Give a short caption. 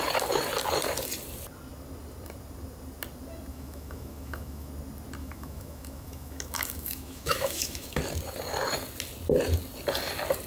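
Wet food being mixed and handled in a kitchen, with scattered clicks and knocks of utensils and a bowl.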